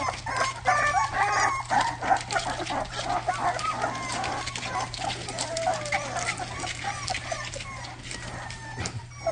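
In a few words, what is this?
puppies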